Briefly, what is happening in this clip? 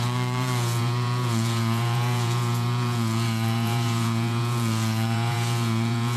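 Backpack brush cutter's small petrol engine running at high speed while its blade cuts thick grass. The pitch wavers slightly and dips briefly a few times as the cutter meets the growth.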